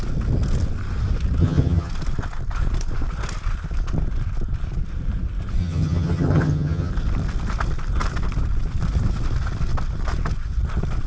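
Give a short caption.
Mountain bike descending a rough dirt trail, heard from a helmet-mounted action camera: wind buffeting the microphone over a constant rumble of tyres on dirt and rock, with frequent knocks and rattles from the bike over bumps.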